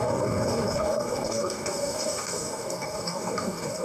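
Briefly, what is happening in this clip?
Underwater sound recorded through a camera housing.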